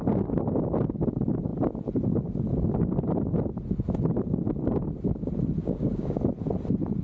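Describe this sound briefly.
Wind buffeting the microphone, a steady low rushing noise that flutters in level.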